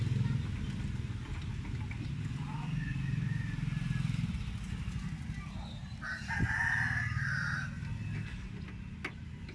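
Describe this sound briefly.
A steady low rumble.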